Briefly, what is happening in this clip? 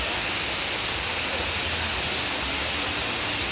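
Steady rush of water pouring down the steps into a water-park ride pool.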